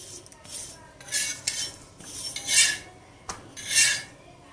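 Metal spatula scraping and tapping against a dosa griddle while turning a ragi chapati: about four short scrapes and a couple of sharp clicks.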